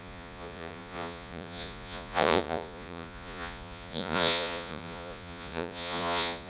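Cardboard box being handled and its flaps pulled open: several short scraping, rustling bursts, the loudest about two seconds in.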